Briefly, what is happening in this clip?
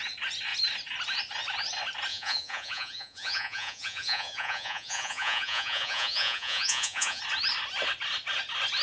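Birds chirping continuously, many short rising notes in quick succession over a dense background chorus.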